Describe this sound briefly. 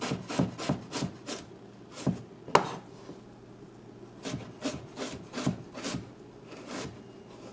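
Chef's knife cutting carrot slices into julienne strips on a plastic cutting board.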